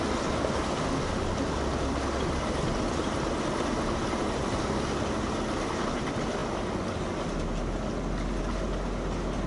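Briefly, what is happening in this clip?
Steady rushing of creek water around an off-road Jeep Wrangler, with the Jeep's engine running low underneath.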